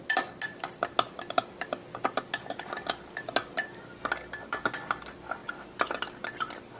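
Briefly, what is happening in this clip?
A spoon stirring liquid in a drinking glass, clinking against the glass wall over and over in a quick, irregular rhythm, each strike leaving a short glassy ring.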